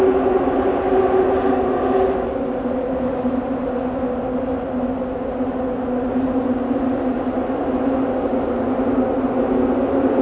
under bridge at river tejo. cars run over metal grades, train tracks below. incredible soundscape.
Lisbon, Portugal, 3 July 2010